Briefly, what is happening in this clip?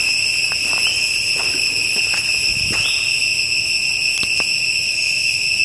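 Forest insects singing: one steady, high-pitched whine held at a single pitch, with faint short chirps now and then.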